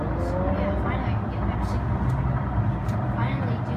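Steady low outdoor rumble carried up through an open high-rise window from the street and fire show below, with a faint rising-then-falling tone about a second in.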